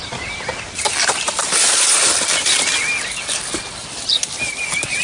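A dog biting and tugging a cucumber off its vine: the leaves and stems rustle and snap in irregular crackles, loudest about two seconds in.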